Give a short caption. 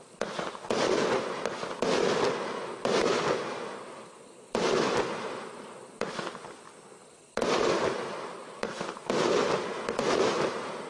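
A Panda Fireworks 'Sky Devil' 19-shot consumer firework cake firing its shots one after another.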